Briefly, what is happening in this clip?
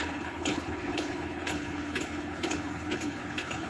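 Level-crossing bell ticking rapidly and evenly over the steady hum of the Fs64 barrier mechanisms as the booms lift after a train has passed.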